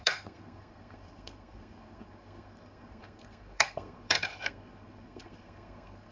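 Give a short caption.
A metal spoon clinking against a soup bowl.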